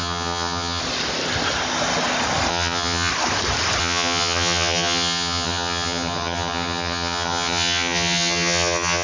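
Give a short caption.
Gentle Gulf of Mexico surf lapping at the shoreline.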